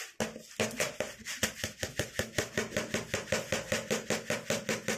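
Pink plastic basin of rice jiggled and knocked in a fast, even rhythm, about five knocks a second, growing louder, with the rice shifting inside. The basin is being shaken so the rice levels out and the weevil dust settles to the bottom.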